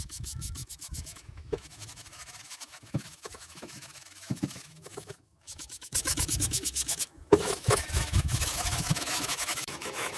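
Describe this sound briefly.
Paintbrush bristles scrubbing wet engine degreaser over the ribbed intake manifold in quick, rhythmic strokes.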